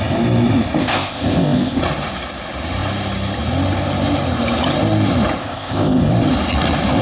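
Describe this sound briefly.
Jet ski engine running hard, its pitch rising and falling again and again as the craft races and turns across the water.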